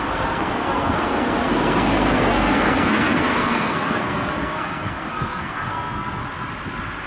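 Škoda Yeti car driving past, its engine and tyre noise swelling to a peak about two and a half seconds in, then fading as it drives away.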